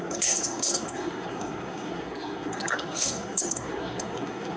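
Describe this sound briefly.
Rice being washed by hand in water.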